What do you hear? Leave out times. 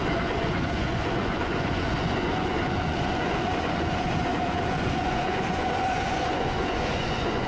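A JR West limited express electric train passes close by, its wheels rumbling and clattering on the rails, loud and steady.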